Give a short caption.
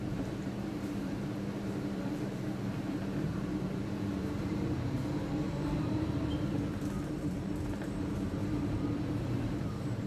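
Stagecoach bus 27215's engine and drivetrain running steadily, heard from inside the passenger saloon: a constant low hum with rumble, and a few short clicks and rattles.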